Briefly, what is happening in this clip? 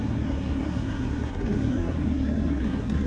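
Husqvarna enduro dirt bike engine revving up and down in short bursts as the throttle is worked at low speed over rocks, with scattered knocks and clatter from the bike hitting stones.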